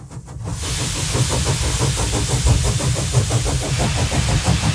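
Steam engine sound running under a steady hiss with a rapid, regular beat and a low rumble, fading in over the first second.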